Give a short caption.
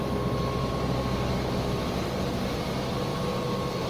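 Areksan 6 m³ truck-mounted vacuum street sweeper running: a loud, steady drone of its suction fan and engine, with the side gutter brush turning on wet pavement.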